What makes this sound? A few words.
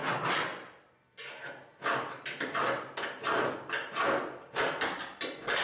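scribe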